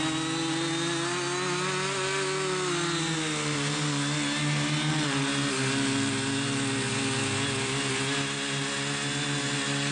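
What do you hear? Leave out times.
Ching Yee CY50 mini cultivator's 43cc engine running hard as its four-row rotary tines churn uncultivated soil.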